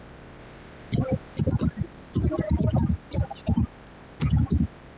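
Typing on a computer keyboard: irregular runs of key clicks beginning about a second in, with short pauses between the runs.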